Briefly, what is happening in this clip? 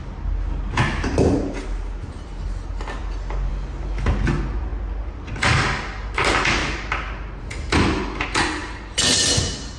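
Cordless drill-driver running in short bursts to back screws out of a skirting board, among knocks and scrapes of tools being picked up and set down.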